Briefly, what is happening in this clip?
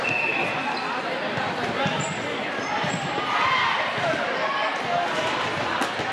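Volleyball players and spectators shouting and calling out in a large, echoing sports hall, with the ball being hit and bouncing. A few brief high squeaks cut through the voices.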